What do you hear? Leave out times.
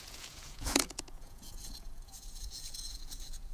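Hands squeezing and crumbling soft reformed gym chalk in loose powder, a steady crunchy crackle, with a few sharp cracks as chunks snap apart.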